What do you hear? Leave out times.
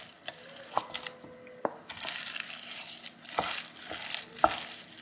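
Wooden spatula stirring and scraping a thick mashed potato and white sauce mixture in a stainless steel pot, with many light knocks and scrapes against the metal.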